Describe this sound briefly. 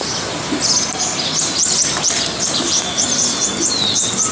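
Small birds chirping, short high chirps repeated in quick runs over a faint steady background hiss.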